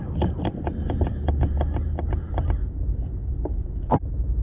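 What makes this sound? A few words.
clicking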